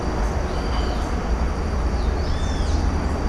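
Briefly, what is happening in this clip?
Forest birds calling.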